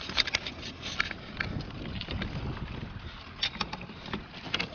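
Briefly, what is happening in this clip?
Handling noise of a landing net with a salmon in it on a plastic kayak deck: rustling and many irregular clicks and knocks as hands work at the net and fish, over a low rumble.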